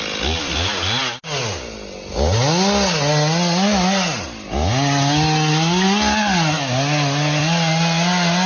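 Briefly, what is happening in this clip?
Two-stroke chainsaw cutting into the base of a tree trunk, the engine revving up and down as it is throttled, with short dips between cuts.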